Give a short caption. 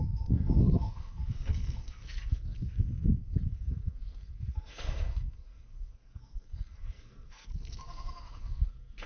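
Long-handled shovel digging and scraping into gravelly soil in repeated strokes.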